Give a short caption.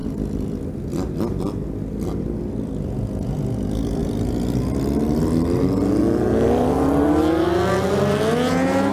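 Yamaha XJ6 inline-four motorcycle engine with an open, de-baffled exhaust, heard from the rider's seat while riding.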